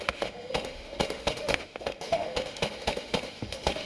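Airsoft guns firing: irregular sharp pops, about three or four a second.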